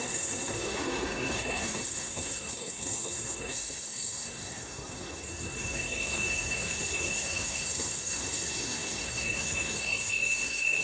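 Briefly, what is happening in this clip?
Freight train of tank cars and covered hoppers rolling past close by. The wheels rumble over the rails while the flanges squeal on the curve in thin, high, ringing tones.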